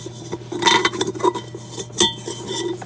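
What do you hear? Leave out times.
A plastic drain strainer being worked loose and lifted out of a stainless steel sink, knocking and scraping against the steel with brief metallic ringing.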